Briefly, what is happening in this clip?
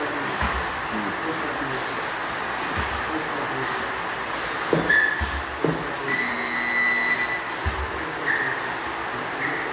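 Steady, dense background noise with indistinct voices and a few dull low thumps spread through it.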